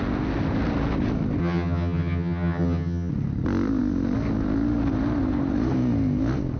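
Motocross bike's engine running hard at high revs, heard from the rider's helmet, its pitch dipping and climbing as the throttle is worked: it picks up again about three and a half seconds in and drops back near the end. The rush of wind and a few knocks from the bike over the ruts are mixed in.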